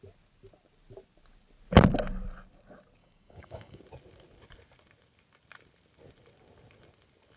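Speargun fired underwater about one and a half seconds in: one sharp, loud shot with a short ringing tail, the spear striking a fish. Faint scattered clicks before and after.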